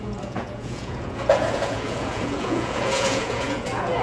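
A plastic spoon stirring and scraping in a paper cup of chili, with one sharp knock about one and a half seconds in, over faint background chatter.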